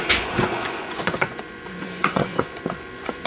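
A few light, scattered clicks and taps of hand tools being handled on a shop workbench, about six short knocks spread over the few seconds.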